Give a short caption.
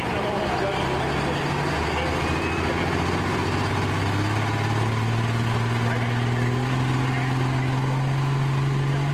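Dodge Ram pickup's Cummins inline-six turbodiesel under full load pulling a sled.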